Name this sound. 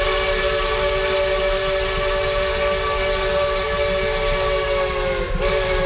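steam whistle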